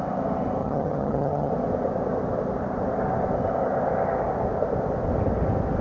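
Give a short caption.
Diesel locomotives of an approaching BNSF intermodal freight train heard from far off.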